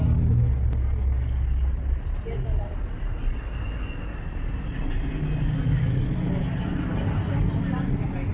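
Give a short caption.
Outdoor street-market ambience.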